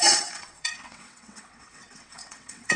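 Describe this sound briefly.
A pug making excited noises at feeding time, with a few sharp clatters of a steel food bowl on a tile floor.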